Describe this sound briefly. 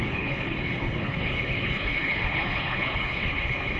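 General Electric GE90-115B turbofans of a Boeing 777-300ER running at taxi power as the airliner rolls along the taxiway. A steady jet whine with several high tones sits over a low rumble and grows gradually louder.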